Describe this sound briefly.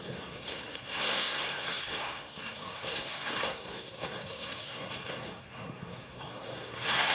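Soapy sponges squeezed and worked in a basin of thick suds: wet squelching.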